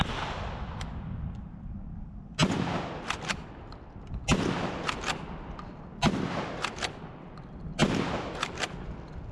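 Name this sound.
shotgun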